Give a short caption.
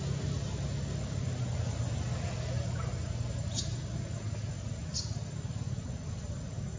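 Steady low hum of a running engine.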